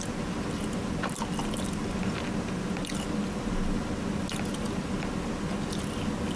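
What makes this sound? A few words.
clicks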